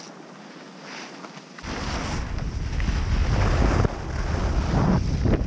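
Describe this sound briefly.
Wind buffeting the microphone of a helmet-mounted action camera while riding down a ski slope at speed, a loud low rumble with a rushing hiss.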